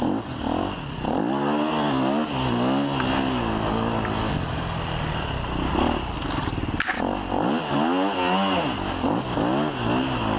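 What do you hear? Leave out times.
KTM EXC 250 F single-cylinder four-stroke enduro engine under way on a dirt trail, its pitch rising and falling over and over as the throttle is opened and shut.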